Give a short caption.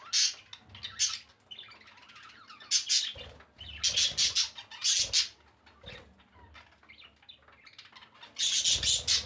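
Budgerigars chattering in rapid, shrill squawks and chirps.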